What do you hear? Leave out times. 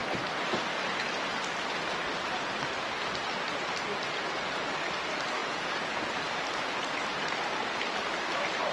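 Steady rain falling, an even hiss with faint scattered drop ticks throughout.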